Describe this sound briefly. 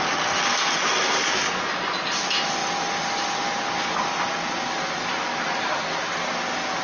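Steady mechanical background noise with a constant hum, broken by a few light knocks.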